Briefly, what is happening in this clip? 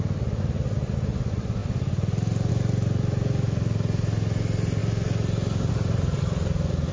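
Motorcycle engine running while riding along a city street, heard from the rider's seat, its note rising and easing off a few times with the throttle, over steady road and wind noise.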